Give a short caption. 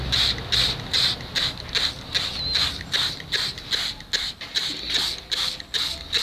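Hand-pump spray bottle misting plants.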